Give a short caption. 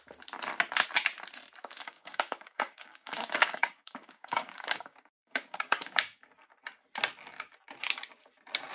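Thin clear plastic blister tray crinkling and clicking in irregular bursts as an action figure is pulled out of it by hand.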